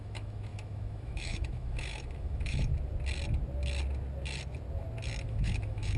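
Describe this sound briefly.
Hand ratchet with a 10 mm socket clicking as it backs out a timing chain tensioner bolt on a Ford 5.4 L Triton engine.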